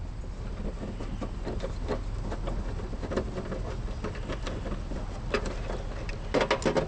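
Screwdriver backing out the screws that hold an air-conditioner contactor to the condenser's sheet-metal panel: irregular small clicks and scrapes, with a few sharper clicks near the end.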